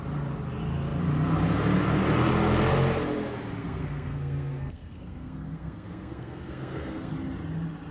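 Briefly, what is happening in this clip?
A run of short clips of sports cars accelerating hard past on a city street. Each engine revs up through a gear or two and fades as the car drives off, several times over, with street traffic noise between.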